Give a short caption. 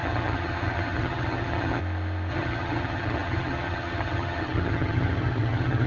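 Evolution 7-77 radial engine of a model Ag-Cat, heard from a camera mounted on the plane. It runs low and uneven with small throttle changes.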